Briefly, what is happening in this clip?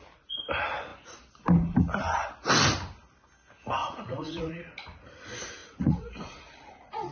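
A man gasping, breathing hard and groaning in short bursts with no words, from the burn of a superhot Dragon's Breath chilli.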